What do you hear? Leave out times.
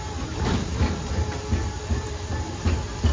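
Sightseer boardwalk tram car rolling over wooden boardwalk planks.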